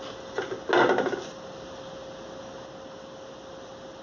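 A single sharp clack with a brief rattle about a second in, from a hot glue gun being picked up off the table. A faint steady electrical hum runs underneath.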